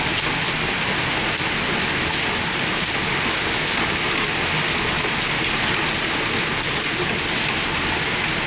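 Heavy rain pouring steadily onto flagstone paving, with many distinct drop hits close by.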